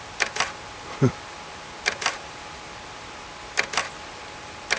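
Sharp double clicks, one pair every one to two seconds, against near silence. A brief low falling sound comes about a second in.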